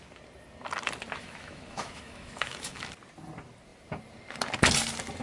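Car tyre rolling slowly over grit on asphalt, a scattered series of crunches and crackles. The loudest crunch comes about four seconds in, as the tyre flattens a foil ketchup sachet and bursts it.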